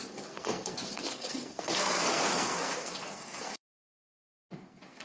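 Plastic ball-pit balls rustling and clattering, with a sudden loud rush about two seconds in that dies away, then the sound cuts out completely for about a second.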